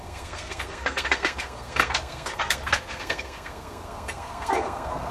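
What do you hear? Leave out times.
Necrophonic ghost-box app playing through a tablet's speaker: short, choppy fragments from its sound bank that come and go at random over a steady low hum.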